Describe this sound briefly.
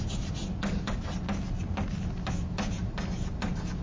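Chalk writing on a blackboard: a quick series of short, sharp taps and scrapes as the letters are written, over a steady low hum.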